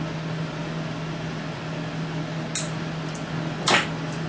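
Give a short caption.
Steady low hum with a fan-like hiss from workshop equipment. A handful of sharp clicks and taps from small tools and parts handled on the bench break through it.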